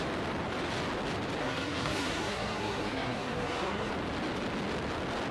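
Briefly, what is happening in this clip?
Loud, steady wind noise buffeting the microphone, drowning out everything else.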